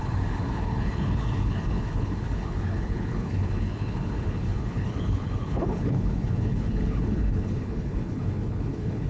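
Car interior road noise while driving on a wet, snowy road: steady low engine and tyre rumble with a hiss of tyres on wet pavement, heard from inside the cabin.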